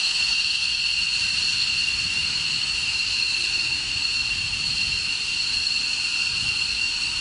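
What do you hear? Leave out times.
F-22 Raptor's jet engines running at idle on the ground: a steady high-pitched turbine whine over a low rumble.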